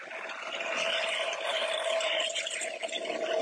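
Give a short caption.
Electric potter's wheel running with a steady hum while wet hands work the slip-covered clay plate, a wet swishing.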